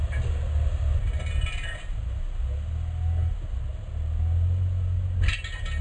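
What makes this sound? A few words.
bulldozer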